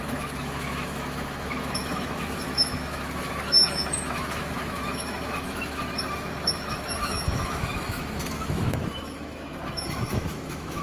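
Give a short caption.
International TD8G crawler dozer's diesel engine running steadily.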